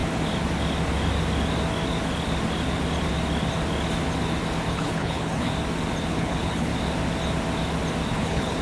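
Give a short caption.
Standing electric train giving off a steady electrical hum from its onboard equipment, with a low rumble that switches on and off a few times. A fast, even high chirping, like insects, runs over it.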